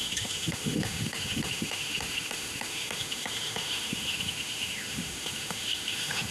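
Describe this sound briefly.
A large knife blade chopping and shaving a small wooden stick.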